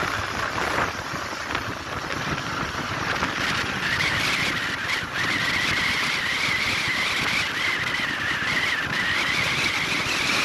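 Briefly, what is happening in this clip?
Steady road and wind noise of a vehicle travelling at speed on a highway, with a faint whine that drifts up and down in pitch.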